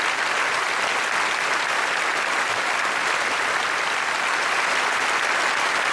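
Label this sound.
applause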